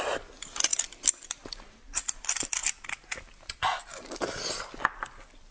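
Close-miked mouth sounds of eating beef bone marrow: wet sucking and smacking with many quick clicks.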